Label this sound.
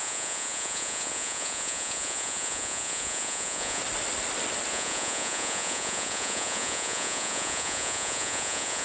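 rain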